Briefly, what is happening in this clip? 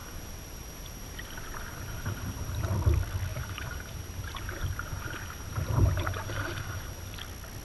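Kayak paddle strokes in calm water.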